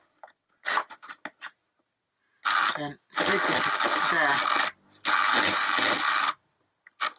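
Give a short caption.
Small electric motor of an OO-gauge model locomotive whirring in three short bursts that start and stop abruptly, after a few scraping clicks of a screwdriver against the chassis. It runs only while the screwdriver bridges the motor terminal and the armature, the sign of a fault in the motor's feed that the owner puts down to a dud motor.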